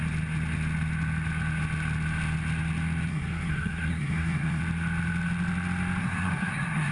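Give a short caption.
Motorcycle engine running hard at track speed, with wind rushing past.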